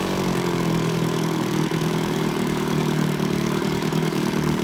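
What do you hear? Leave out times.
1950s Gale Buccaneer 5 hp two-stroke outboard motor on freshly adjusted needle settings.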